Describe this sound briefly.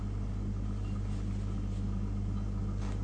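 A steady low mechanical hum, like a household appliance or fan running, with a few faint soft clicks.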